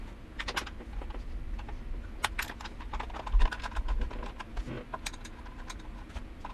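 Small metal clicks and taps of a screwdriver working the fore-end screw out of a Remington 742 rifle, then the loosened screw and parts being handled in the fingers. There are irregular quick clicks throughout and a dull bump about three and a half seconds in, which is the loudest sound.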